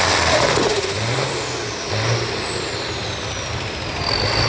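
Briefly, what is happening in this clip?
International Harvester 1066 pulling tractor's turbocharged diesel running flat out under load on a sled pull.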